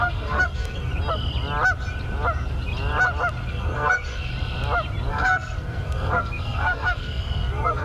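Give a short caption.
A flock of geese honking steadily.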